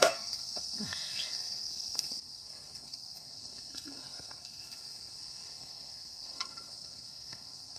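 A steady high-pitched chorus of insects chirring, a little louder for the first two seconds. A couple of sharp knocks come right at the start and a faint tick later on.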